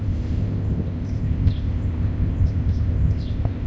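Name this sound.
birds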